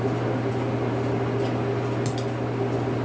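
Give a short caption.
A steady machine hum in the room, with a few faint clicks and scrapes of a screwdriver prying at the nails in a wooden cuckoo clock's roof and frame.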